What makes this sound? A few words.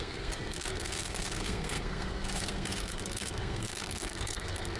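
plastic packaging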